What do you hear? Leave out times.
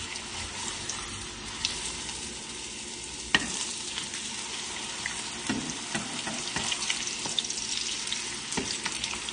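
Tortillas frying in hot oil in a skillet, a steady sizzle, with a few sharp clicks as metal tongs turn and fold them against the pan.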